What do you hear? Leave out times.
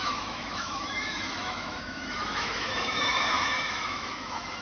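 A crowd of young pigs, about two months old, squealing over and over as they jostle for feed at a crowded feeder, with a few louder, sharper squeals now and then.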